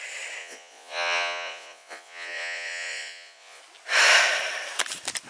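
A person breathing heavily close to the microphone: four long, unpitched breaths, the loudest about four seconds in, followed by some low rumbling near the end.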